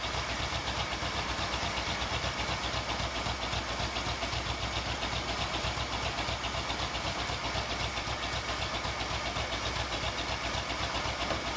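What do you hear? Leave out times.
1979 Ford F250's 351M V8, running on a newly fitted Motorcraft 2150 two-barrel carburetor, idling steadily while it warms up; the engine is running rich.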